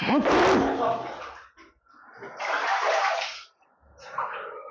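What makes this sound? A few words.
water splashing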